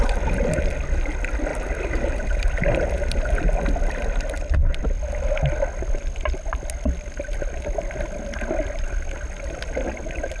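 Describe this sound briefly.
Muffled underwater sound picked up by a camera below the surface: a steady low rumble of moving water, sprinkled with faint clicks and crackles.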